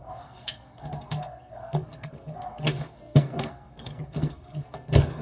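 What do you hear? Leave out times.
Metal clicks and clacks of a long-handled lever rivet plier being handled, loaded with a thin blind rivet and set against a metal bracket.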